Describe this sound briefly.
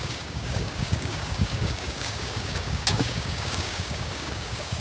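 Wind buffeting the phone's microphone over the wash and lapping of shallow sea water.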